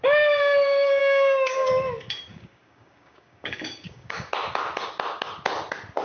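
A woman's long held vocal note of delight, steady in pitch and falling off at the end, lasting about two seconds. After a short pause, rapid hand clapping follows at about five claps a second.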